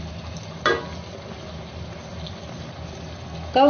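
Chicken and tomato pieces frying gently in an uncovered karahi on a low flame: a steady, soft sizzle, with one brief louder sound about a second in.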